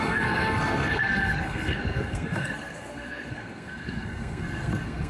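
Amtrak passenger train, an ACS-64 electric locomotive and Amfleet coaches, rolling past close by with a rumble from wheels on rail and a steady thin high squeal. The sound drops off about one and a half to two and a half seconds in as the locomotive moves away and the coaches go by.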